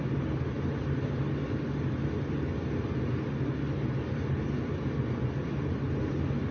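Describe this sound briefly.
Steady low machine hum with an even rushing noise above it, like a fan or appliance motor running.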